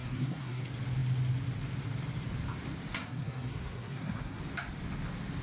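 Butcher knives knocking on wooden chopping blocks as raw chicken is cut, a few light knocks scattered through, over a steady low mechanical hum.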